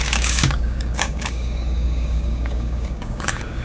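Trading cards being handled, with a few short clicks and light rustles of card stock and plastic as the cards are slid and shuffled, over a low steady hum.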